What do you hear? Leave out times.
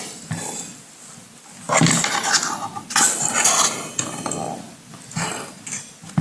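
Irregular clicks, knocks and clattering as the plastic housing and parts of a Bluetooth speaker are handled on a workbench, in several short busy bursts.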